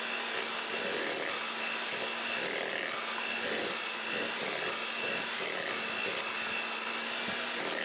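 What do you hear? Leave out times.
Electric hand mixer running steadily as its beaters cream butter and sugar, with irregular clicks of the beaters against the bowl.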